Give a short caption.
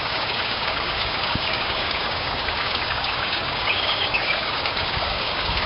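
Steady outdoor ambience.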